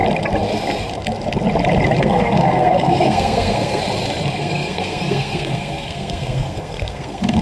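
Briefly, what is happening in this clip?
Scuba diver breathing through a regulator underwater.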